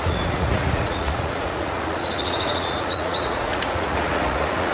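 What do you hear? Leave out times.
Songbirds calling in short, scattered phrases over a steady outdoor hiss.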